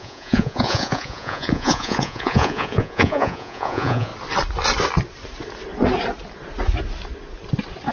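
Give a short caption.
Shoes stepping and scuffing on sandstone rock in irregular short bursts as people scramble up a steep rocky slope.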